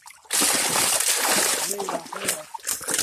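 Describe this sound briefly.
Fish thrashing and splashing in shallow water packed inside a hauled-in net.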